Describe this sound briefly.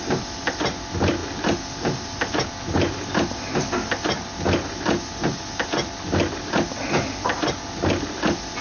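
Model sternwheeler's twin steam engines turning the paddle wheel slowly.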